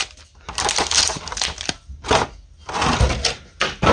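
Foil booster-pack wrappers and clear plastic packaging crinkling as the packs are handled and shuffled, in irregular rustles with a short pause around the middle.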